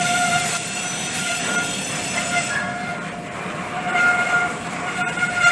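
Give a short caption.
Steel wheels of freight cars (boxcars and covered hoppers) squealing against the rails as the train rolls past, a high steady squeal that fades and returns a couple of times over the rumble and clatter of the cars.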